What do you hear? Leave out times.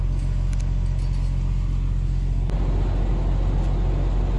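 Truck engine idling with a steady low hum.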